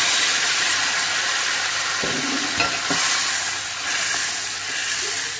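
Chopped tomatoes sizzling in hot oil in a nonstick wok just after being added, with a steady frying hiss. A wooden spatula stirs them, knocking lightly against the pan a few times between two and three seconds in.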